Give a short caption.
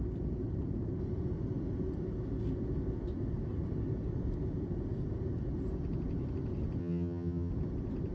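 Steady low rumble of an Airbus A330's jet engines and rushing air, heard from inside the passenger cabin.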